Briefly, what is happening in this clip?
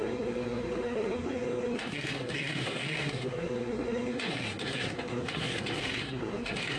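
Steady electric hum of an industrial sewing machine's motor running while the machine sits idle, with several short bursts of rustling as the nylon backpack is handled and pushed under the presser foot, the last ending in a dull thump.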